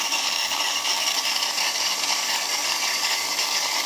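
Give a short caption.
Electric blender motor running steadily, whirring without a change in pitch as it blends eggs and oil into mayonnaise.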